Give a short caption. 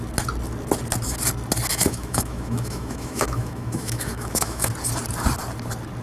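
Handmade cardboard coin box handled by gloved hands and folded open: a string of irregular sharp clicks and taps with soft cardboard scraping between them.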